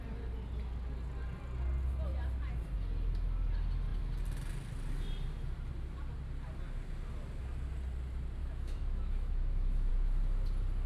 Traditional market, In the market entrance area, Traffic sound